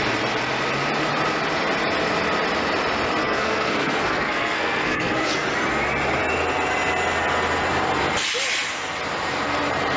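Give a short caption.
City transit buses running close by: a steady whine from the drive.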